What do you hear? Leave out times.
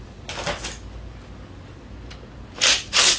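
Hand tools and metal engine parts clinking and knocking.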